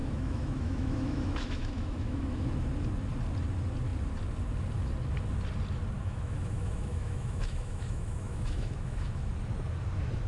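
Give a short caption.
Steady low rumble of wind and road noise from a moving bicycle on a city street with traffic.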